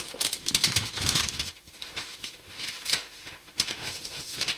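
Protective wrapper crinkling and rustling as it is peeled off a new Apple Magic Keyboard, in irregular bursts.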